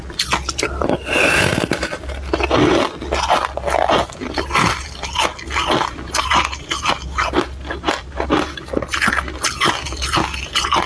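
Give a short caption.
Close-miked crunching of compacted freezer frost being bitten and chewed.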